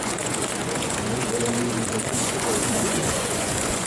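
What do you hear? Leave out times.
Outdoor football match ambience: faint, distant voices of players and spectators calling across the pitch over a steady hiss.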